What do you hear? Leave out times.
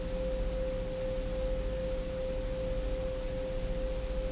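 Seven-metal singing bowl, 18.5 cm across, ringing on faintly with one steady tone that wavers slowly.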